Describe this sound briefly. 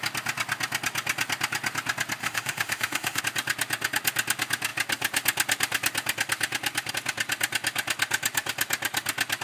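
Antique tractor engine running steadily under load as it pulls a plow, with a rapid, even exhaust beat. It grows slightly fainter as the tractor moves away.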